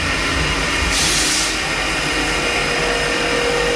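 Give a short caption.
Mori Seiki NL3000 CNC turning centre running a C-axis milling cut with a live-tool end mill: a steady machine hum with several high whining tones over a low rumble.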